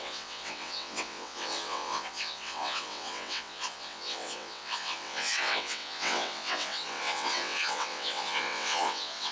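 Close-miked chewing of stir-fried meat and peppers: irregular wet mouth smacks and clicks, with a few louder ones about five and seven seconds in.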